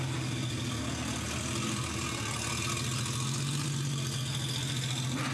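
Car engine running at a steady idle.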